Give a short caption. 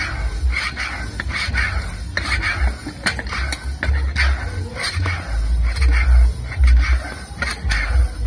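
Hand floor pump inflating a car tyre.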